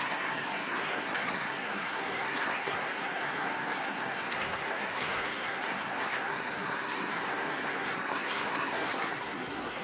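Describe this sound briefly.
Fast-flowing river running over stones and rapids: a steady, even rush of water, with a couple of brief clicks.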